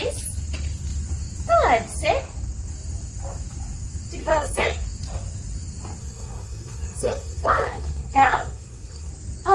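A Mini Australian Shepherd puppy whining in about four bouts of short, falling cries, over a steady chirring of crickets.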